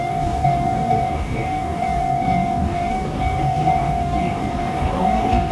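Japanese railroad crossing alarm ringing its steady 'kan-kan' bell, about two strikes a second, while an Enoshima Electric Railway (Enoden) train rumbles past with some wheel clicks near the end.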